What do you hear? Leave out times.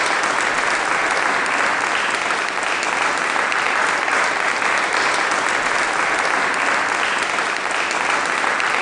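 Applause.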